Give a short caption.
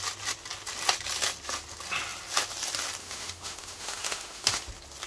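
Plastic stretch wrap on a parcel crinkling and tearing as it is slit with a utility knife and pulled away by hand, in irregular crackling stretches broken by several louder rips.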